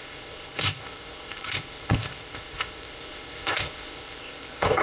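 Casino chips clicking against each other as they are picked up and stacked by hand: about five separate clicks spread over several seconds.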